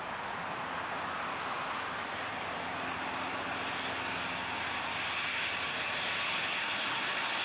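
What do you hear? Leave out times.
Boeing 747-400's four Rolls-Royce RB211 turbofan engines on landing approach, a loud steady jet roar as the airliner passes low overhead.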